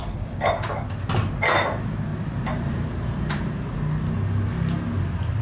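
Porcelain teaware being handled: a few separate sharp clinks and knocks, the loudest just under one and a half seconds in.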